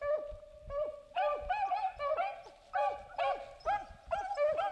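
A pack of beagles baying together, several voices overlapping in repeated calls that bend in pitch, several a second without a break: hounds giving tongue as they run a rabbit.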